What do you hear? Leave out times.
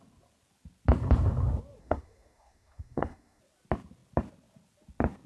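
Fireworks going off.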